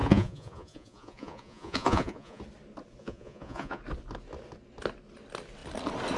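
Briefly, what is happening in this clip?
Handling noise: irregular rustling, crinkling and clattering as tools and parts are moved about and a tool bag is rummaged through.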